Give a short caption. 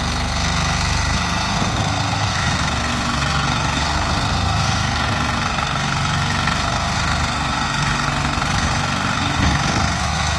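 Floating mini excavator's engine running steadily while the machine digs in the water.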